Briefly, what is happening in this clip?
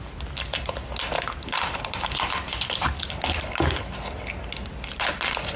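Blind-bag wrapper being crinkled and torn open by hand: irregular sharp crinkling crackles.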